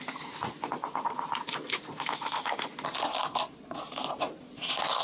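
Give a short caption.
Detangling brush dragged through wet curly hair, a quick crackling run of small clicks and scratches as the bristles pull through knots.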